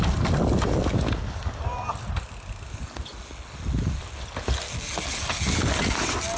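Mountain bike tyres rumbling and skidding through loose dirt as riders slide through a rutted corner, loudest about half a second in and again in a long hiss over the last few seconds. A voice calls out near the end.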